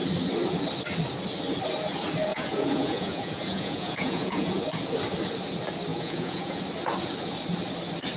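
Stainless steel surgical instruments clicking and clinking as they are handled: about eight sharp, separate metallic clicks over a faint steady background hum.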